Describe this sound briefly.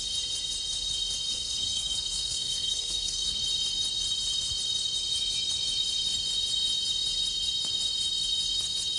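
Sustained high-pitched chirring drone of very rapid, even pulses, like an insect chorus, from an experimental designed soundtrack.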